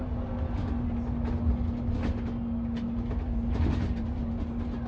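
Dennis Trident double-decker bus driving at steady road speed, heard from inside the cab: a constant low engine and road rumble with a steady hum. A few short clicks and rattles come through.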